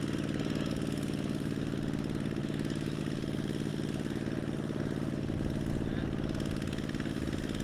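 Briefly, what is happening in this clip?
Two-wheel walking tractor's single-cylinder diesel engine running steadily while it pulls a loaded trailer.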